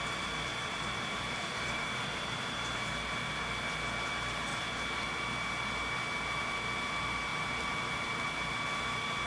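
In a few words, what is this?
electrical hum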